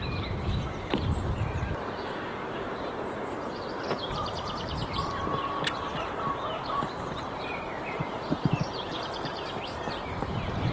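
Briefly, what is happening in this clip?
Outdoor ambience with small birds chirping, broken by a few sharp knocks.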